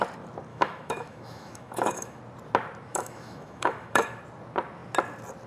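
A muddler crushing and twisting lime pieces, mint leaves and sugar in a glass tumbler for a mojito, giving irregular knocks against the glass, roughly one or two a second.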